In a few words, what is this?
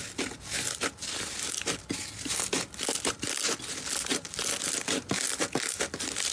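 slime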